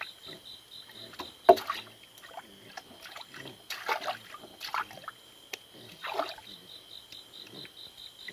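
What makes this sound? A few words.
water splashing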